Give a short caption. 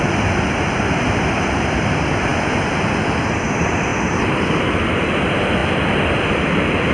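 Floodwater pouring through a dam's open spillway gates and churning into the river below: a steady, loud rush of water.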